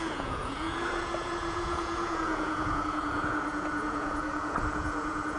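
Twin electric ducted fans of a Free Wing A-10 Warthog RC jet whining steadily at low throttle while it taxis, the pitch stepping up about a second in and settling lower a little before the middle. A single sharp click about two-thirds through.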